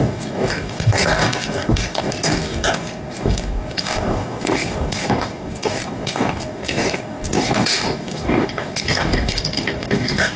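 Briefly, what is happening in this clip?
Kitchen clatter: dishes, pans and cutlery knocking and clinking at irregular intervals, with a few louder clanks scattered through it, during vegetable prep and washing up.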